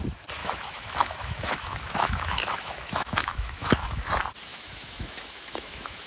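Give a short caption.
Footsteps on wet grass and a wet path, with a run of small scuffs and clicks.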